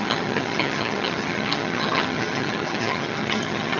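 Close-up eating sounds: irregular small wet clicks of chewing and mouth noises, several a second, over a steady low hum.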